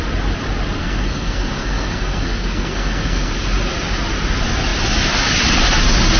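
City street traffic on a wet road: a steady low rumble of engines, then a vehicle passing close near the end, its tyres hissing on the wet tarmac as it swells and peaks.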